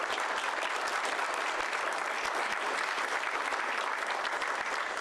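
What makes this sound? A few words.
applause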